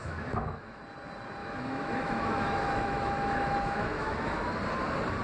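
R160 subway train running through a tunnel: wheel and track rumble with two sharp clicks near the start, then a thin whine from the propulsion that holds one pitch and begins rising about two thirds of the way through as the train gathers speed.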